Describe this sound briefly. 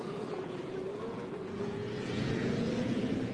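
Supercars V8 race car engine accelerating.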